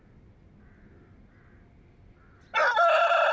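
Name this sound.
rooster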